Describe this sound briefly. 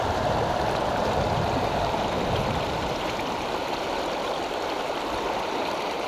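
Fast, shallow riffle of a rocky trout stream, water rushing and gurgling over stones in a steady, even wash.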